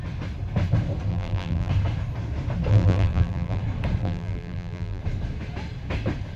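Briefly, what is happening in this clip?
Moving train heard from on board: a steady low rumble of the running gear with wheels clicking over the rail joints.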